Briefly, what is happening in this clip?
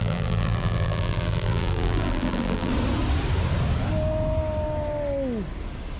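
Lion Air Boeing 737 jet airliner passing low overhead on landing approach with its gear down.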